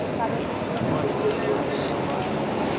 Barcelona - Sota el Banc
Under the Bench